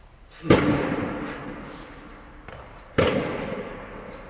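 Tennis ball struck by racquets in a rally on an indoor court: two loud sharp pops about a second and a half and three seconds in, each ringing on in the hall's echo, with fainter knocks of other hits or bounces between.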